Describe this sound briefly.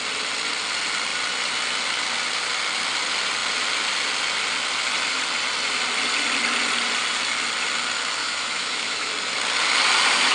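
Electric drill running steadily with a paddle mixer churning a bucket of water as gelatin powder is stirred in. It grows gradually louder.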